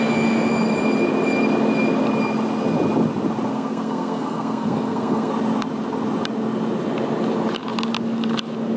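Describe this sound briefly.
Hydraulic excavator's diesel engine running steadily with a constant hum as it scoops wet soil and sludge and loads it into a dump truck. A few short high whines and scattered knocks of the working machinery come through.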